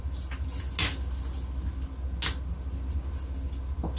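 Heat transfer vinyl being weeded by hand, scraps peeled and crumpled with soft crinkling and a few sharp crackles, the loudest about a second in.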